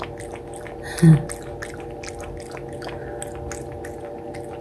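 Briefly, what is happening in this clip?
A cat lapping water from a glass fishbowl.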